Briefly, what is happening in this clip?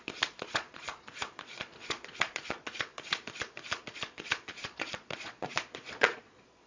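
Deck of tarot cards shuffled by hand.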